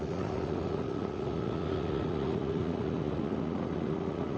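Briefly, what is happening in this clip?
A car driving at a steady speed, heard from inside the cabin: a steady rumble of engine and road noise.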